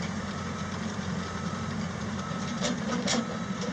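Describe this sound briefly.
ASV RC100 tracked skid steer's Perkins diesel engine running.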